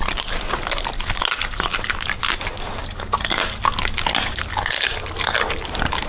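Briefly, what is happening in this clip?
Siberian husky chewing a chicken foot: a long run of irregular, sharp bone crunches and wet chewing.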